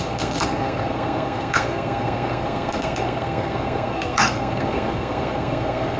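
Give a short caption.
Nylon zip tie being pulled tight around a speaker-crossover capacitor: a few short bursts of ratcheting clicks and scrapes.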